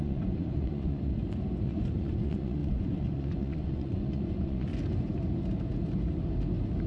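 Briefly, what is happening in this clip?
Steady cabin roar of a jet airliner descending on approach to landing, heard inside the cabin: a deep, unbroken rumble of engine and airflow noise with a faint steady hum.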